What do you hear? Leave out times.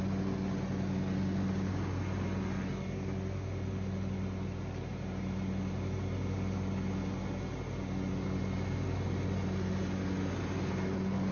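John Deere X370 lawn tractor's engine running under load while mowing with the bagger fitted.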